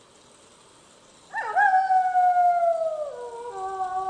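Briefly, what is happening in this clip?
Wolf howling.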